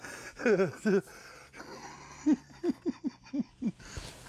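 A man laughing in a run of short, separate bursts, with a few voiced sounds just before it.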